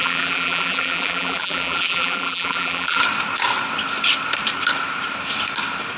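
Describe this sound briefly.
Pickleball paddles striking a hard plastic pickleball in a rally: sharp hollow pops at irregular intervals.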